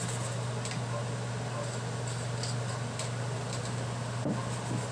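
Light metallic ticks and clinks of a screwdriver driving small screws into the metal case of a car engine ECU, with one sharp knock about four and a half seconds in and a softer one just after. A steady low hum runs underneath.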